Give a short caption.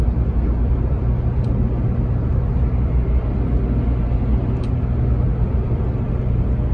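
JR Kyushu 783 series electric train running at speed, heard from inside behind the cab.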